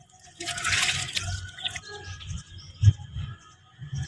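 Water splashing and dripping as clothes are washed by hand in a plastic tub, with a small knock about three seconds in.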